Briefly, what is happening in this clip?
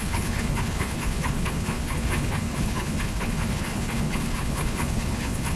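Small brush dabbing acrylic paint onto hardboard in a rapid run of soft taps, stippling foam onto a wave crest, over a steady low hum.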